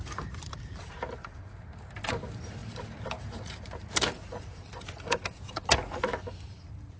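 Hard plastic battery cover and tray on a Harley-Davidson Electra Glide being worked loose and lifted out by hand: scattered sharp plastic clicks and knocks over a steady low hum.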